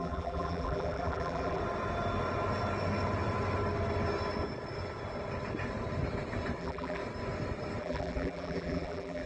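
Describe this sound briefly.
Express train passing.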